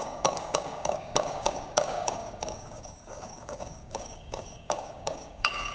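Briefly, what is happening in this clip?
Pestle pounding and grinding a powder in a porcelain mortar.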